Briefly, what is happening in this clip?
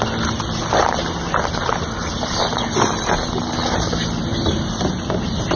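Footsteps crunching on wood-chip mulch and scattered knocks on a metal play structure.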